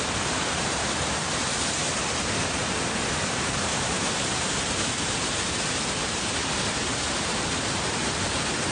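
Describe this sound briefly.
Flood-swollen river rapids rushing and churning in whitewater, a loud, steady wash of water noise with no letup.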